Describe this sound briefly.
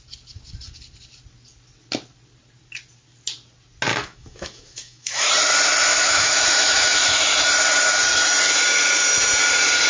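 A few light taps and paper-handling clicks.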